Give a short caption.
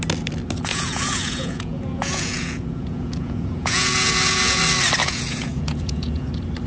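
Cordless drill/driver running in about five short bursts, turning the screws on an angle grinder's gear housing.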